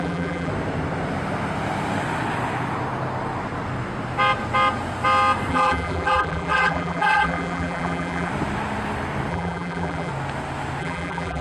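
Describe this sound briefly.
Line of V8 Corvettes driving slowly past, engines running.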